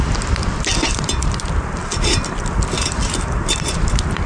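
Twigs and brush crunching and snapping as they are handled in snow, with scattered sharp snaps; the two sharpest come near the end, over a low rumble.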